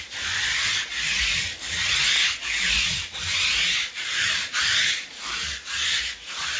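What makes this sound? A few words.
lint roller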